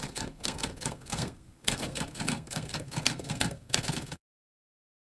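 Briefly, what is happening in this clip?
Typewriter keys typing in a fast, uneven run of clacks.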